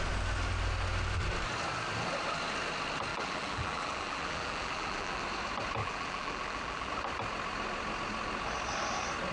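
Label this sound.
diesel engine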